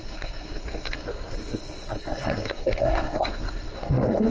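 Underwater sound picked up through an action camera's waterproof housing: scattered sharp clicks and bubbling, with a louder, deeper rush of bubbles near the end as a swimmer moves right up against the camera.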